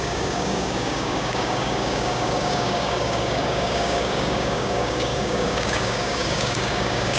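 A steady mechanical hum with a low drone and a fainter higher tone over even background noise, unchanging throughout.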